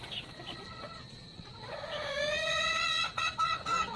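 A chicken calling: about two seconds in, one long drawn-out call, then a run of short choppy notes.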